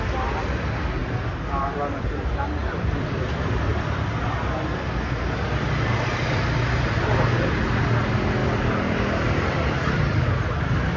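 Busy street traffic: motor scooters and cars running past close by, one engine rising and falling in pitch in the second half, with people's voices in the background.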